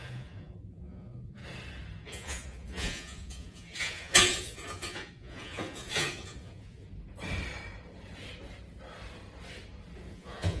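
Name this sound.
breathing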